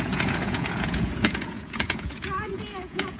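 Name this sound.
toy tractor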